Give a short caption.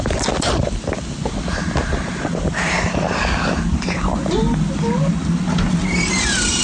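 Handling noise from a handheld phone being carried.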